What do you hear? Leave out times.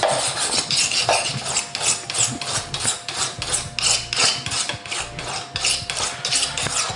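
Kitchen knife being sharpened.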